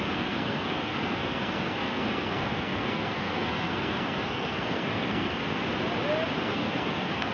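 Whitewater rapids rushing steadily over boulders, a dense, unbroken wash of water noise.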